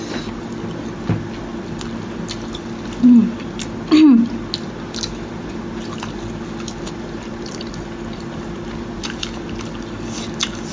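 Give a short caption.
Chewing and biting on fried chicken close to the microphone, with faint scattered wet mouth clicks over a steady low hum.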